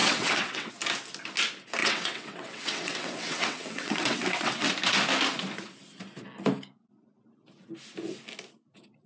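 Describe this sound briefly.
Crumpled brown kraft packing paper crinkling and rustling, with cardboard scraping, as a cardboard shoebox is pulled out of it and handled.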